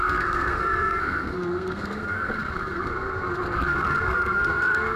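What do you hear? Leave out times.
KZ shifter kart's 125cc two-stroke engine at full throttle, heard close up from the kart itself, its pitch climbing steadily as the kart accelerates out of a corner onto the straight.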